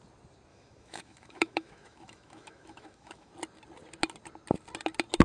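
Fishing line being wound back onto an aluminium drink can turned in the hands: a run of irregular sharp clicks and ticks, sparse at first and coming much faster in the second half.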